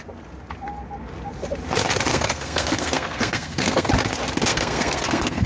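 A tumbler pigeon flapping its wings and scuffling in the straw as it is caught by hand, a burst of noisy rustling and wing strokes starting about one and a half seconds in. The bird is skittish.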